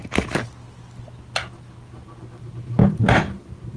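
Several sharp clicks and knocks of hard plastic and metal skateboard parts being handled as a wheel with bearings is fitted toward the truck axle, the loudest knock about three seconds in.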